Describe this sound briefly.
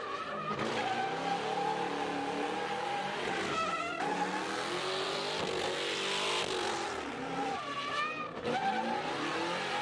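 A car doing donuts with its engine revving hard.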